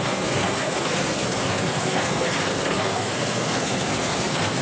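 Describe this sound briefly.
Wróblewski WK-4 chain manure scraper running: its heavy link chain and flights rattle and clank steadily up the inclined steel trough and over the head sprocket.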